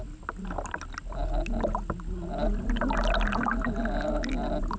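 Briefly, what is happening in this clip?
Underwater sound.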